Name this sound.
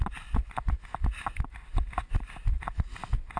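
footsteps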